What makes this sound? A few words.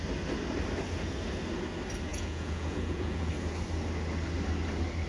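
engine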